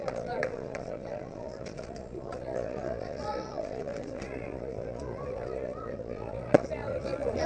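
Players and spectators chattering at a youth baseball game, with one sharp pop about six and a half seconds in as a pitched ball smacks into the catcher's mitt.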